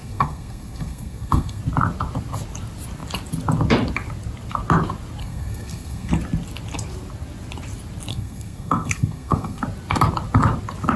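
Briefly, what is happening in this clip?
Akita Inu gnawing and biting on a hand-held stick of beef sinew: irregular chewing with sharper crunching bites scattered through, a few of them loud. The sinew is too tough for her to bite a piece off.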